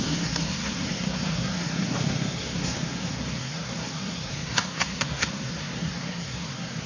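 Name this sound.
vehicle engine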